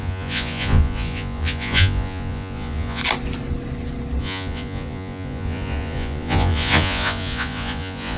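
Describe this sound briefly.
Scattered small clicks, taps and paper rustles as hands handle kraft cardstock and press clear tape down over a metal brad.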